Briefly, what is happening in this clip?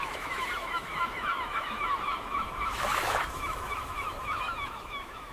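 A flock of birds calling continuously, many short calls overlapping.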